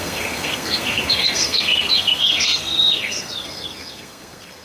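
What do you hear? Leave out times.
Several birds chirping and singing over a faint outdoor hiss.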